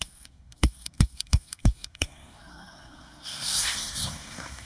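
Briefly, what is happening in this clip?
Several sharp clicks.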